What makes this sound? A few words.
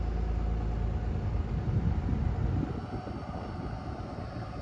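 truck engine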